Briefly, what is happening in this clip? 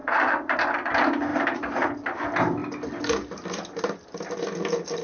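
Metal clicks and scrapes as the old sacrificial anode is turned out of the threaded port of a Buderus Logalux S160 hot-water tank by hand.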